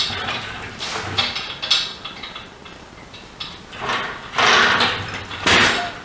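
Clatter and scraping of a steel engine hoist being rolled on its casters across a concrete garage floor with an engine hanging from it, in irregular bursts, with one sharp metal bang about five and a half seconds in.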